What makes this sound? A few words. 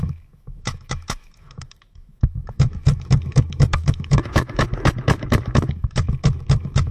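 toy gun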